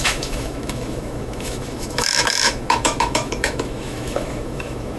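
Hard plastic handling noise from a Spektrum SLT3 pistol-grip RC transmitter: a short scrape, then a quick run of about eight small clicks and knocks as it is turned over in the hands.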